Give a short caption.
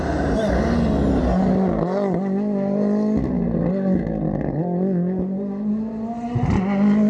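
Ford Fiesta R5 rally cars' turbocharged four-cylinder engines accelerating hard through the gears: the pitch climbs and drops sharply again and again at each upshift as the cars come through corners and pass close by.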